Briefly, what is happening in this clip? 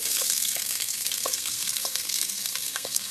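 Sliced red onions tipped into hot oil in a stainless steel pot.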